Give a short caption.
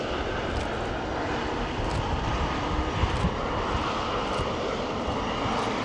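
Boeing 777-300ER's GE90 jet engines running loud and steady as the airliner rolls along the runway on its landing roll: a continuous rush with a faint high whine over it.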